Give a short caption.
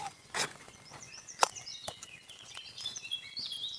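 Footsteps and rustling leaves as a person moves through vegetable-garden plants, with sharp clicks and crackles.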